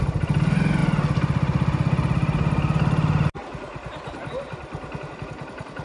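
Motorcycle engine running with a steady, even pulse. Partway through it drops sharply in level and goes on more quietly.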